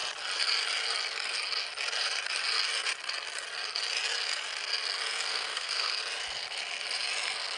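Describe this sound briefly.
Plastic toy dump truck rolling over rough dirt, its plastic wheels and body giving a continuous ratchet-like clicking clatter.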